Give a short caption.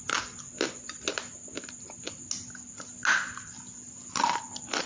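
Half-roasted grey clay crunching as it is broken and bitten.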